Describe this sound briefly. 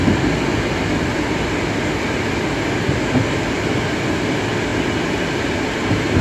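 Cabin running noise of a Moscow metro 81-765.2 'Moskva' car under way.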